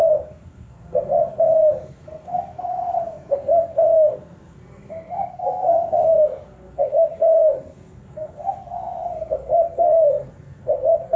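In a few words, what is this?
dove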